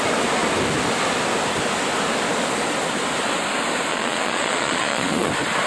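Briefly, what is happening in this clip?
Storm surf: heavy waves breaking and washing over a rocky breakwater in a continuous loud rush that swells and eases, with a few low thumps, and wind buffeting the microphone.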